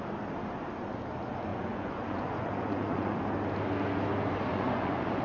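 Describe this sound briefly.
A distant engine drone that grows steadily louder, with a low steady hum coming through over a wash of noise.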